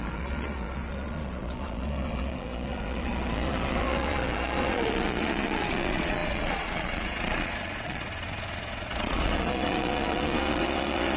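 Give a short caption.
Massey Ferguson 385 diesel tractor engine running steadily while pulling a loaded tipping trolley.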